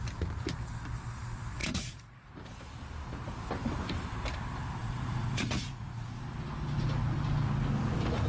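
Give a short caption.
A pneumatic narrow-crown stapler fires about seven sharp shots at irregular intervals as trim is fastened, over a steady low hum and handling noise.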